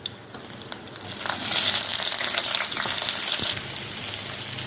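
Sliced ivy gourd (kundru) going into hot mustard oil tempered with cumin, fenugreek and green chillies. A light crackle gives way about one and a half seconds in to a loud sizzling hiss, which eases after a couple of seconds to a quieter sizzle with scattered crackles.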